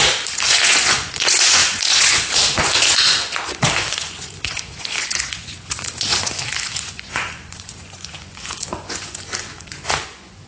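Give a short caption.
Hands squeezing, poking and pressing glossy slime, giving clusters of short, sticky crackling pops as trapped air squelches out, with a few short pauses between handlings.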